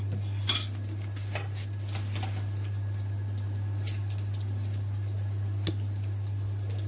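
A metal teaspoon clinking lightly against a pan a few times, the loudest click about half a second in, over a steady low hum.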